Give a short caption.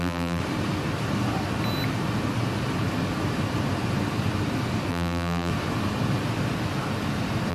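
Short, high key-press beeps from an Innova 5610 scan tool, seven of them at uneven gaps, over the steady low rumble of a car engine idling.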